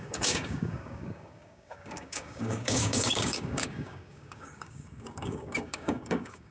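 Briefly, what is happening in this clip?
Side compartment doors of a Reading truck cap being shut and latched.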